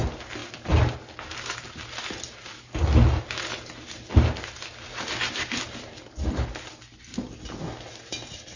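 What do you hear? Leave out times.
Plain and dyed Picsil gym chalk blocks crushed and crumbled by hand into loose powder: irregular dry crunching and crumbling.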